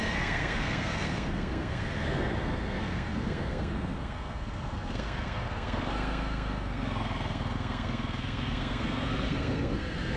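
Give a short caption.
Motorcycle engine running steadily under a low rumble while riding.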